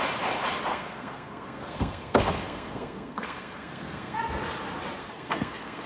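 Ice hockey play at rinkside: a run of sharp knocks and bangs from sticks, puck and boards, the loudest about two seconds in, over the steady hubbub of a large rink.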